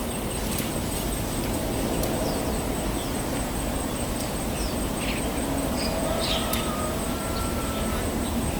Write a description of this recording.
Under the bridge, Birds, Cock, the sound of Train traveling through, The weather is very hot, Zoom H2n MS+XY